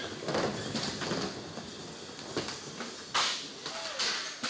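Skateboard wheels rolling on a wooden ramp surface, broken by several sharp clacks and slaps of the board, the loudest about three seconds in.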